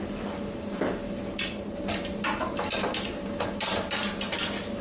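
Light handling noises as a fishing rod is carried off and put away: a single knock about a second in, then a scattered string of short clicks and rustles.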